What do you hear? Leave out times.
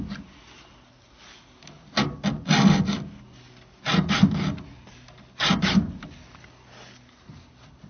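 Round chainsaw file stroked by hand across the cutting teeth of a Stihl chainsaw chain to sharpen it.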